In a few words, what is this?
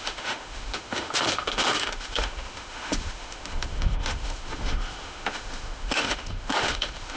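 door trim panel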